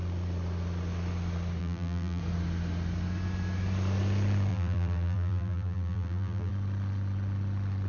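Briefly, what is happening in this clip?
A snowcat's diesel engine runs steadily, heard from aboard the machine as it drives over the snow.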